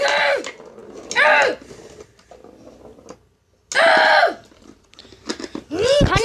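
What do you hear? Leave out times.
Children's voices shouting in short bursts.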